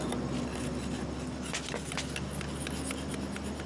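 A steel bar scraping and prying at the spent, cracked sand mold on a freshly thermite-welded rail joint, with a few sharp clicks and knocks about one and a half seconds in, over a steady low hum.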